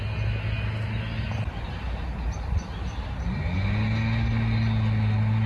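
Steady low motor hum that drops out about one and a half seconds in and comes back a little under three and a half seconds in, gliding up in pitch before settling steady again.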